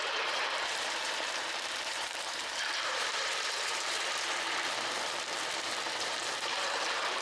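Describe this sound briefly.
Salt cod fritter batter deep-frying in a stainless steel skillet of oil at about 350°F.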